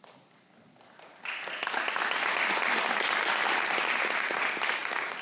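Audience applauding: many hands clapping together, starting about a second in and dying away at the end.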